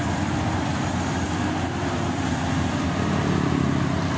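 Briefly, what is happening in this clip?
Maxxi Bimo 102 rice combine harvester running steadily while cutting and threshing standing rice: a continuous, loud engine and machinery drone with no breaks.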